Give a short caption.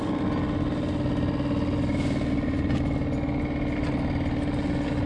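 An engine running steadily at idle, a constant even hum.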